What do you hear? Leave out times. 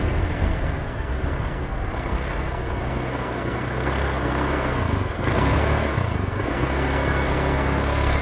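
Small motor scooter engine running under throttle, climbing a steep path, its note steady with a few small shifts in pitch.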